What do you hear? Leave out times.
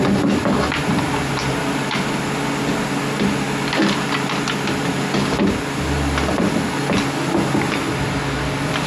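Irregular metallic clinks and knocks of hand tools and parts as a drum from an FW6AEL six-speed automatic transmission is unbolted and taken apart on the bench.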